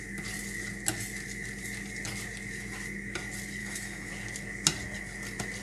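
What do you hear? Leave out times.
Chopsticks stirring melting sugar in a stainless steel frying pan.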